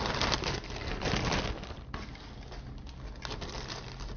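Clear plastic bag crinkling and rustling as a plastic model-kit part is handled. Loudest for the first second and a half, then softer.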